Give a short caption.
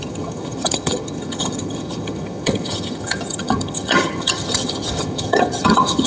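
Small metal clicks and clinks as pliers work the steel hold-down clip and pin on a parking brake shoe against its backing plate.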